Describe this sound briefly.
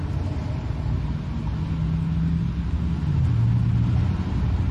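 Car engine and tyre noise heard from inside the cabin on a wet road: a low rumble with a hiss of spray.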